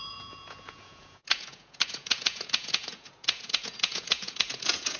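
Old black manual typewriter being typed on: a quick run of key strikes, about six a second, clacking against the platen, with a short break about halfway. A bell's ring dies away in the first second, before the typing starts.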